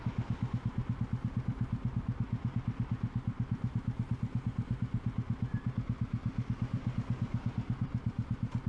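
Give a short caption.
Yamaha YZF-R125's single-cylinder four-stroke engine idling steadily with an even, rapid beat.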